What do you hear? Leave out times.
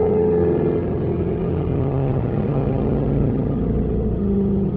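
Jaguar F-Type's supercharged 5.0-litre V8 running loud.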